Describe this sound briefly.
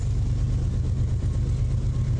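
Covered hopper cars of a CSX corn train rolling past close by: a steady low rumble of wheels on rail, with scattered sharp clicks as the wheels cross rail joints.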